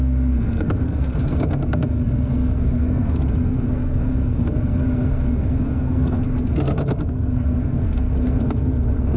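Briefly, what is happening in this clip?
Bobcat mini excavator's diesel engine running steadily, heard from inside the cab, with scattered clanks and rattles from the machine.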